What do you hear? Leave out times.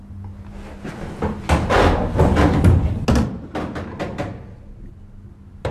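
A door being handled.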